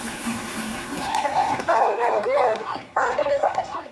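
A dog yelping and whining in repeated high cries that rise and fall, starting about a second in, after a steady hiss.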